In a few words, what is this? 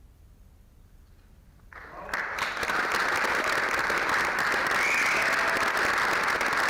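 applause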